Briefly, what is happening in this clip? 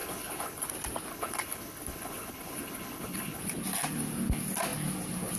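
Plastic blister pack and card backing of a Hot Wheels die-cast car being handled as tape is peeled off it: scattered soft clicks and crinkles.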